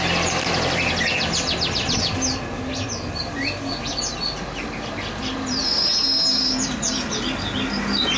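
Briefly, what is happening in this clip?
Many small caged birds chirping in short, high calls, scattered throughout, over a steady low hum.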